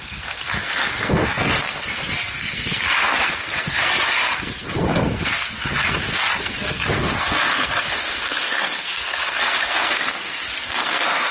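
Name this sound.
skis on snow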